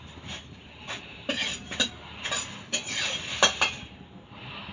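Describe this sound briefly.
A flat metal spatula scraping and tapping against a metal kadai and steel plates as a thin rice-and-lentil crepe is lifted off the pan, giving a string of sharp clinks and taps.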